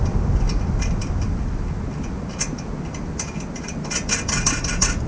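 Socket ratchet wrench clicking in short runs as a bolt is tightened, with a fast run of clicks about three and a half seconds in.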